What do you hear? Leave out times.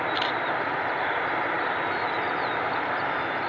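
Boeing 767-400ER's twin turbofan engines running at low power as the airliner taxis: a steady hiss with a faint, even whine.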